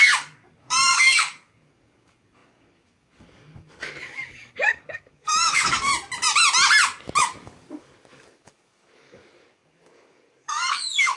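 A dog's squeaky toy ball squeaking as the dog bites down on it: two short squeaks near the start, a rapid run of squeaks lasting about two seconds around the middle, and one more squeak later on. Each squeak slides up and down in pitch.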